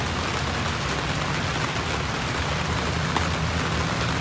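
Steady rain on the fabric roof of a tent, heard from inside as an even hiss with a low rumble underneath.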